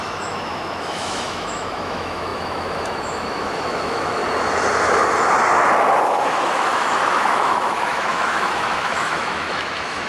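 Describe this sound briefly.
Canadian National freight train led by SD75I, SD70M-2 and C44-9W diesel locomotives approaching on the rails, its engines and wheels rising out of the distance.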